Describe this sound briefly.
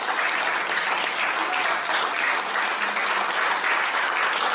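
An audience applauding steadily after a poetry recitation, many hands clapping at once.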